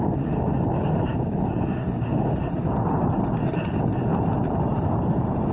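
Dirt bike being ridden along a trail, its engine running steadily under a heavy rush of wind on the microphone.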